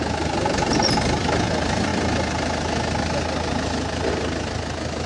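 A vehicle engine running steadily at an even pace.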